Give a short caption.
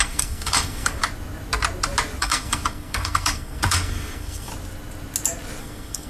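Typing on a computer keyboard.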